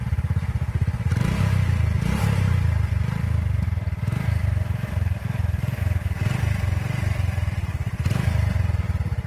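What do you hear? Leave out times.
Hero Splendor motorcycle's single-cylinder exhaust heard close at the silencer tip, the engine running steadily with a few brief louder swells.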